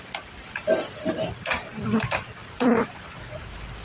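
A handful of quiet, sharp computer-mouse clicks at irregular intervals as a number is handwritten on screen with the cursor.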